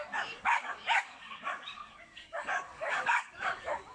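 A dog barking repeatedly: short, sharp barks, about two or three a second, in an uneven run.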